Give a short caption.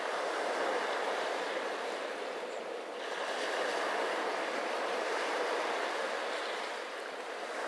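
Small waves breaking and washing up the shore.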